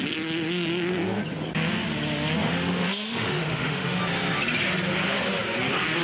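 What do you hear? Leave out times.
Subaru Impreza WRC rally car's turbocharged flat-four engine revving hard, its pitch rising and falling again and again as the driver accelerates, lifts and changes gear through the bends.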